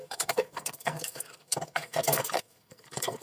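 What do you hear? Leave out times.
Metal parts of a three-phase electricity meter being taken apart by hand: the aluminium housing, coil frames and small parts click, knock and rattle against each other and against a screwdriver and pliers in quick irregular knocks.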